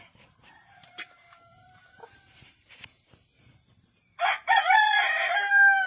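Roosters crowing. The tail of one crow fades out in the first half-second, and a fainter, drawn-out crow follows. About four and a half seconds in comes a loud full crow that ends on a long held note.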